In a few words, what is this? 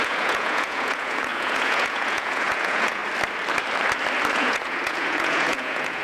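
applause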